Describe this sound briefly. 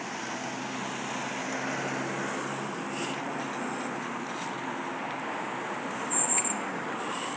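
Steady road traffic and vehicle engine noise.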